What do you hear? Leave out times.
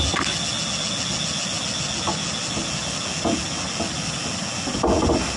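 Steady high chirring of insects.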